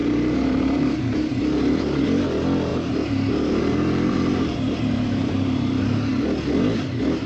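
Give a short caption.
Honda CRF250F dirt bike's single-cylinder four-stroke engine running under way, its pitch rising and falling with the throttle.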